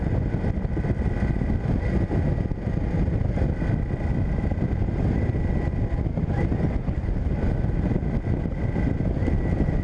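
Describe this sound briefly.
Motorcycle engine running at a steady cruise on the move, with a dense low rumble of wind and road noise. Its level and pitch barely change.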